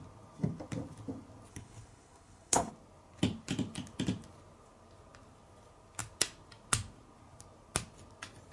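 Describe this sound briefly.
Plastic K'nex rods and connectors clicking and snapping into place as they are handled, a run of irregular sharp clicks.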